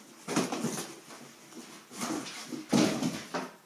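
Cardboard rustling and scraping in several short bursts as a boxed appliance is pulled out of a cardboard shipping box. The sharpest, loudest scrape comes about three seconds in.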